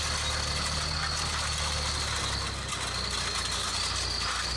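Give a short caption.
Case IH 844 XL tractor's four-cylinder diesel engine pulling a seed drill across a field.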